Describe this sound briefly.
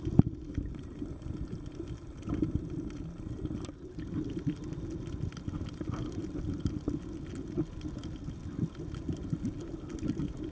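Water heard through a camera that is under the sea: a steady, muffled wash that swells and fades.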